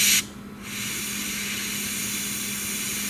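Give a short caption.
Airbrush spraying paint.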